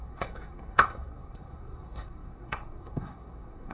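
Small plastic clicks and taps as a plastic glue bottle's caps are twisted off and set down on a wooden workbench, with metal tweezers handled alongside. There are several separate clicks; the sharpest comes a little under a second in.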